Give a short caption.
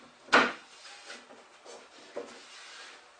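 Wooden knocks and scraping as a back panel is pushed and worked into the grooves of an oak cabinet during a dry fit.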